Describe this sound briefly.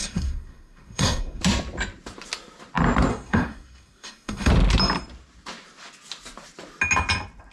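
Hand tools at work on a classic Mini's front swivel hub: irregular metal knocks and clicks as the tools are worked and set down.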